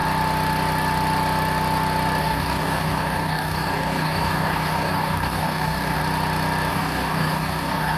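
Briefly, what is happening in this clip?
Small petrol engine of a portable truck-wheel polishing machine running steadily, driving a spinning polishing head against an aluminium wheel.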